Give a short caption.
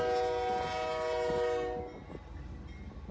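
Diesel freight locomotive's air horn sounding a chord of several notes: a short blast.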